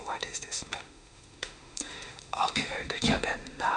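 A man whispering, with a few short sharp clicks among the words.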